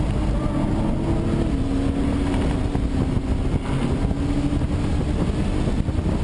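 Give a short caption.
Audi B5 S4's twin-turbo V6 heard from inside the cabin under hard driving, its pitch climbing as it accelerates and dropping as it shifts or lifts for corners, over a steady rush of road and wind noise.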